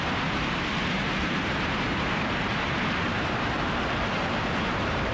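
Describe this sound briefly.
Loud, steady rush of wind buffeting the camera microphone of a wingsuit flyer in high-speed flight.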